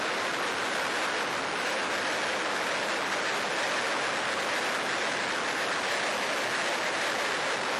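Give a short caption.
Open-cockpit Factory Five Racing Challenge race car's engine running hard on track, heard from the cockpit with loud wind rush.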